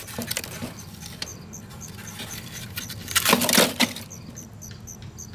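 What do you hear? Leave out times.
Lumps of hardwood charcoal clinking and scraping against each other in a metal bucket as a hand rummages through them, in three bursts over a low steady hum.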